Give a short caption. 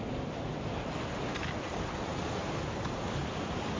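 Pacific surf washing in over rocky shore, a steady rush of breaking waves and foaming water swirling around boulders.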